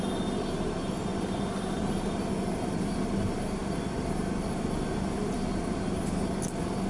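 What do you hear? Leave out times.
A car's engine idling, heard as a steady hum inside the cabin while the car stands still in traffic.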